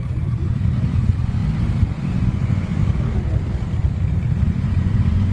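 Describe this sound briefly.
A car driving along a hill road: steady low rumble of engine and road noise.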